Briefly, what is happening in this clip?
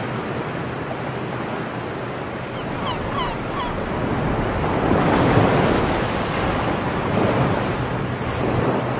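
Sea waves washing ashore in slow swells, with wind. Birds call over it.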